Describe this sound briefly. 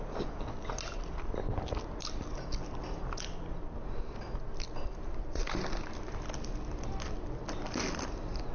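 Close-miked eating sounds: irregular sharp crunches and crackles of crisp snack food being chewed, while a round flaky pastry is broken apart by hand.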